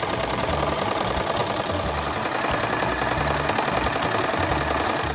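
Easy Home electric sewing machine running at a steady speed, stitching through a thick terry towel, then stopping about five seconds in.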